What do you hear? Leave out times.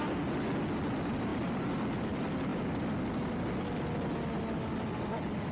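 Motorcycle engine pulling hard on a twisty road, its pitch climbing as it accelerates and dropping back at each gear change several times, under heavy wind rush on the microphone.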